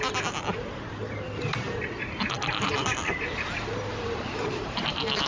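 Goats bleating close up: three short bleats, near the start, about halfway and near the end, with a single sharp click in between.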